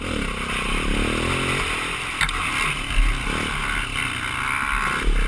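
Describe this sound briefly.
Single-cylinder four-stroke engine of a 2009 BMW G450X dual-sport motorcycle, heard while riding.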